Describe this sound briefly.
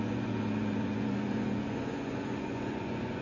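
CAT 160M motor grader's diesel engine running steadily as the machine drives and turns.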